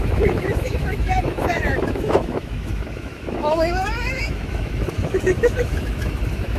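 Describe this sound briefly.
Wind buffeting the microphone over the steady rumble of a moving pickup truck, heard from its open bed.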